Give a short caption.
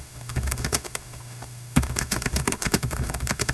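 Computer keyboard being typed on: irregular key clicks.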